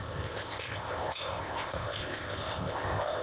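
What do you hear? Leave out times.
Scattered short bird chirps over a steady low rustling background.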